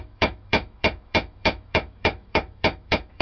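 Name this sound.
ball peen hammer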